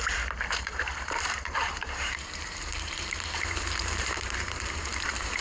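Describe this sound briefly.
Open wood fire crackling under a wok.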